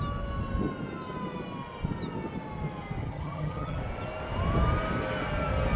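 Twin-engine jet airliner taking off, its engines at takeoff power with whining tones that slowly slide in pitch over a rumble, growing louder as it lifts off near the end.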